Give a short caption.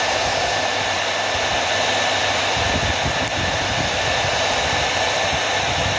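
Handheld hair dryer running steadily, blowing air onto glowing barbecue coals: an even rush of air with a faint steady high whine.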